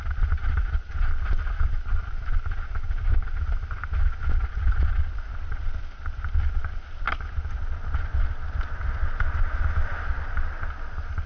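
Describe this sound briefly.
Mountain bike descending a rocky forest singletrack at speed, heard as a continuous heavy wind rumble on the camera's microphone over the steady rattle of the bike. Four sharp knocks come through it.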